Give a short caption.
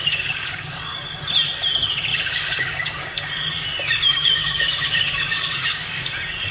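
Many small birds chirping and singing together.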